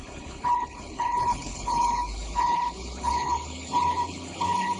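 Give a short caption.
Caterpillar D250E Series II articulated dump truck's six-cylinder diesel engine running steadily as the truck drives.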